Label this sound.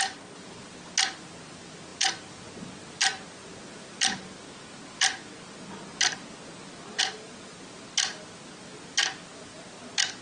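clock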